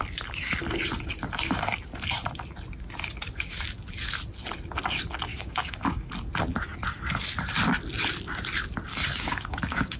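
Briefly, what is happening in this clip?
Long-coat Chihuahua biting and chewing a wedge of watermelon: a long run of small, quick crunches and mouth clicks, faint overall.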